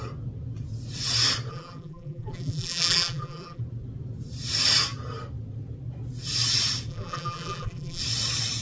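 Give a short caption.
Heavy, rhythmic breathing of a man swinging 10 lb Indian clubs.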